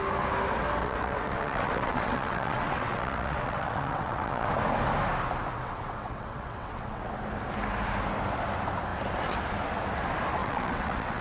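Road noise of cars passing on a highway, swelling and fading several times, with one passing close and loudest near the end before cutting off suddenly.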